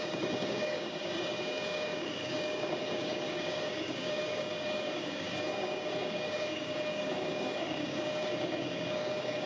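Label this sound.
metal lathe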